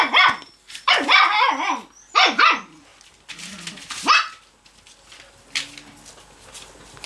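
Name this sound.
puppy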